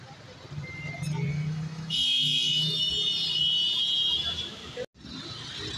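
City street traffic with vehicle engines running, and a loud high-pitched tone from a vehicle, a horn or brake squeal, lasting about two and a half seconds from about two seconds in. The sound drops out for an instant just after five seconds.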